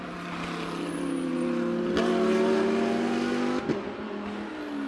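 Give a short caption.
GT3 race cars, the Lamborghini Huracán GT3's 5.2-litre V10 among them, passing one after another on track. Their engine notes fall and rise in pitch through the corner, in four loud pass-bys.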